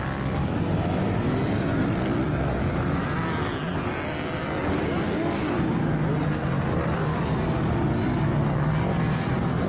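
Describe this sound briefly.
Motocross dirt bike engines revving hard, their pitch rising and falling as the riders accelerate and shift through the turns.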